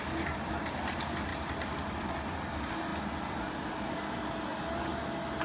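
Compact excavator's engine running steadily, a constant machine hum. A few light clicks and knocks come in the first couple of seconds.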